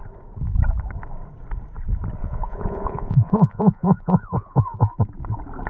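Low wind and water rumble with scattered knocks at first. From about halfway, a person laughs in quick, even bursts, about five a second, with a brief high squeal.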